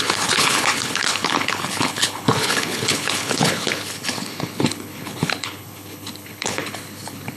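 Clear polyethylene film crinkling and crackling as it is handled and pressed against the back of a plastic bumper: a run of small irregular crackles, busier in the first half, with a sharper click near the end.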